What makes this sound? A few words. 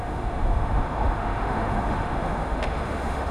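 footsteps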